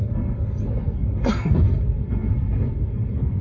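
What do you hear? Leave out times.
Kintetsu 80000 series 'Hinotori' limited express running, heard from inside the passenger cabin.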